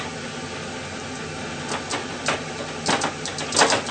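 Kitchen clean-up clatter: a few short sharp knocks and clicks of utensils and objects being handled and put away, the loudest cluster near the end, over a steady low hum.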